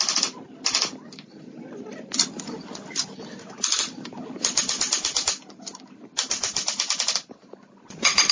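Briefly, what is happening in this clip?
Rapid bursts of sharp tapping, like a typewriter, from a hammer knocking pine ladder rungs and rails together.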